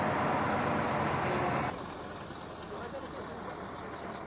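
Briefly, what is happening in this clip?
A dump truck's engine idling steadily under the chatter of a crowd.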